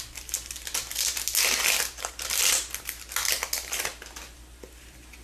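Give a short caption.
Foil wrapper of a hockey card pack crinkling in the hands as the pack is opened and the wrapper tossed aside.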